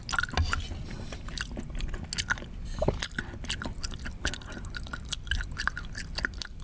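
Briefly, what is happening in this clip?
Close-miked mouth sounds of someone eating mung bean porridge: wet chewing and lip smacks in a dense run of quick clicks.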